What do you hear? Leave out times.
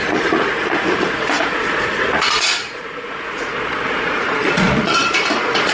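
Crockery and cutlery clinking and knocking as tea things are handled on a kitchen counter.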